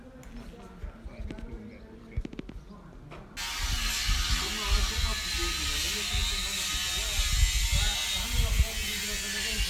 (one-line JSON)
{"title": "Eichenstraße, Elsdorf, Deutschland - Werkstattgeräusche", "date": "2019-07-20 13:00:00", "description": "Werkstattgeräusche. Eine Flex in Verwendung in der Werkstatt des Lüttenshoff", "latitude": "53.27", "longitude": "9.40", "altitude": "35", "timezone": "Europe/Berlin"}